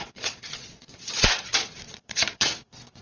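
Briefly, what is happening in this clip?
A deck of tarot cards being shuffled by hand: a run of quick, irregular papery clicks and flicks as the cards slide against each other.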